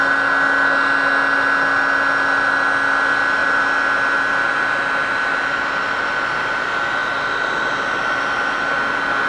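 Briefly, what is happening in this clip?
Electric heat gun running steadily, its fan giving a constant whine over a rushing blow of hot air as it is swept over a plastic bumper cover.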